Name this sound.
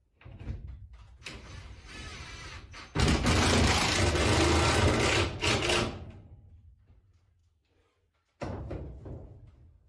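cordless drill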